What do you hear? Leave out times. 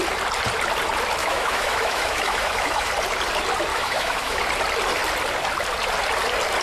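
Water falling close by onto a splashing pool, a loud, steady rush.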